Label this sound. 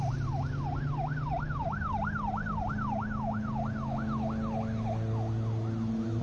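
rally car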